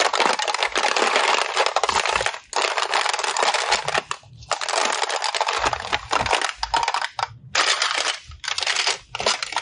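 Hollow clear plastic toy containers clattering and rustling against one another as hands rummage through a basket full of them, a dense run of small clicks broken by a few short pauses.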